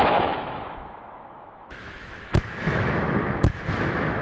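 Dirk Maas Red Dancing Devil salute rockets: a loud rushing whoosh of a rocket climbing away, fading over about a second and a half, then two sharp salute bangs about a second apart, with a steady rushing hiss around and after them.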